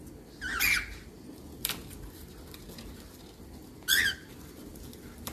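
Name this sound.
cockatiel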